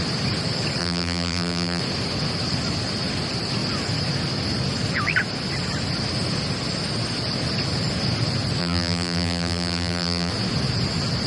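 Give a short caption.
Steady high-pitched chorus of insects.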